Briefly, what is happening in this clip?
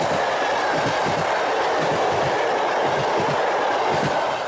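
PKP EU07 electric locomotive and its passenger coaches passing close by at speed: a loud rush of wheel and rail noise with the wheels clattering over rail joints.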